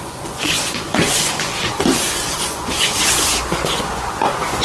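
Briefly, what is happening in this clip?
Cardboard box being opened by hand.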